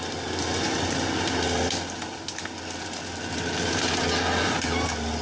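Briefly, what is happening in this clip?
New Holland D140 crawler dozer's diesel engine running under load as the dozer pushes over pine trees, its note sagging and recovering a few times. Wood cracks and snaps over the engine.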